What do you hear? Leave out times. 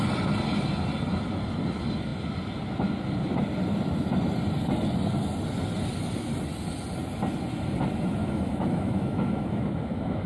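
Steam-hauled passenger train running slowly into a station, hauled by a British Railways Standard steam locomotive. It grows louder as it approaches and is loudest as the engine passes.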